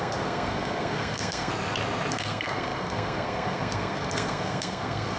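A few light clicks of cooked mussel shells as the mussels are opened and the meat is picked out by hand, over a steady low hum and hiss of kitchen background noise.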